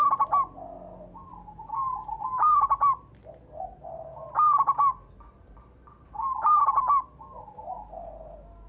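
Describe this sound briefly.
Zebra dove (perkutut) cooing.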